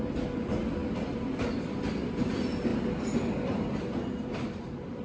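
Express train's coaches rolling past along the platform as the train pulls in: a steady rumble of wheels on the rails, with occasional faint clicks.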